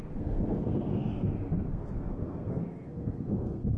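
Thunder rumbling and crackling low, slowly dying away, with one sharper clap near the end.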